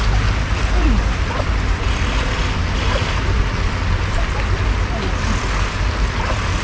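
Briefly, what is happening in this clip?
Steady wind noise buffeting the microphone: a constant low rumble with an even hiss above it.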